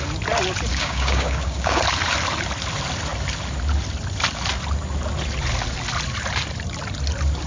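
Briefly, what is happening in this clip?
Wind buffeting the microphone as a steady, gusting rumble. Over it come scattered rustles and squelches of hands and feet moving through wet grass and mud.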